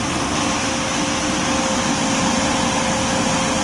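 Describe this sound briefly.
Touchless car wash blower dryers running.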